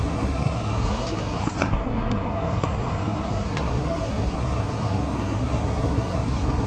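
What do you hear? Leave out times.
Inside a moving articulated city bus: steady engine and road noise with a constant whine, and a few short clicks.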